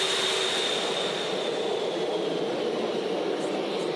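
Aircraft passing overhead: a steady engine noise with a high whine that slowly fades.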